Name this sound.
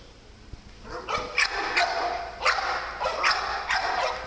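dog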